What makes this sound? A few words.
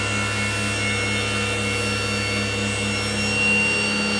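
table saw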